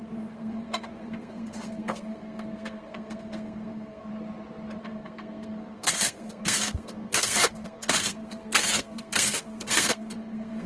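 Wire-feed (MIG) welder welding frame tubing in a run of about seven short bursts, roughly one every half second, starting about six seconds in.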